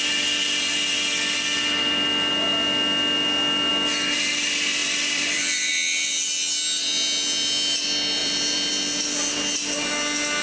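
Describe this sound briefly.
Promax Falcon CNC machining centre's spindle driving a disc cutter through an aluminium profile to cut a 45-degree notch: a steady whine under a harsh cutting hiss that changes in strength as the cutter moves through the metal.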